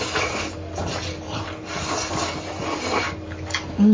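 People slurping and chewing rice noodles in soup, a run of wet slurps and mouth noises, with a short hummed 'mm' near the end.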